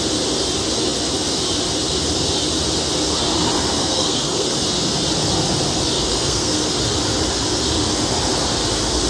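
Steady outdoor background noise: an even hiss with a low hum beneath it and no distinct events.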